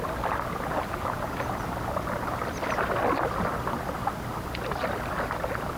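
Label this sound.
kayak paddle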